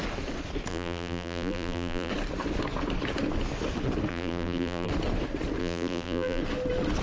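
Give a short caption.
Mountain bike riding down a rough, rocky and muddy trail: a constant clatter and rattle of the bike over loose stones, with tyre rumble and wind noise on the camera microphone.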